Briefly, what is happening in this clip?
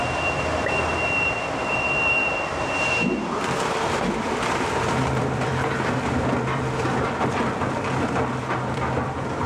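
Twin-shaft industrial shredder running with a steady low hum while its toothed rotors tear through cardboard boxes and paper in a dense noisy crackle.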